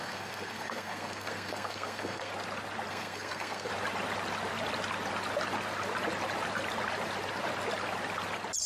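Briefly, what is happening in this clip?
A sogon (sogok ontong) sunbird's crecetan: bursts of very fast, high-pitched chattering.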